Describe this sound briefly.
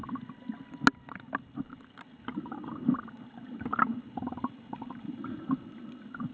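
Underwater sound picked up by a camera below the surface among swimming snorkelers: a steady muffled wash of water with scattered sharp clicks and knocks, over a faint steady high tone.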